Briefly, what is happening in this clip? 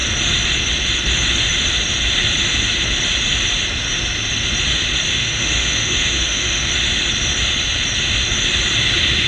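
Motorcycle riding at road speed: a steady rush of wind on the camera's microphone, with engine and tyre noise underneath.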